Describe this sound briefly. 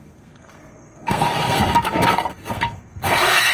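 Steel jack stand being released and taken down: a few sharp metal clicks.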